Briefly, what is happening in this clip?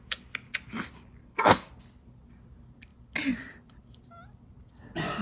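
Newborn baby sneezing.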